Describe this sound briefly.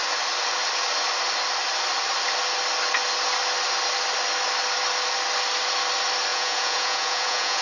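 A packed mass of matchsticks burning.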